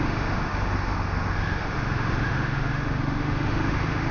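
Royal Enfield Himalayan 450's single-cylinder engine running steadily while the bike is ridden.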